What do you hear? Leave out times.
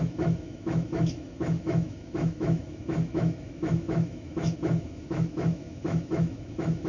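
Teleflex Arrow intra-aortic balloon pump running.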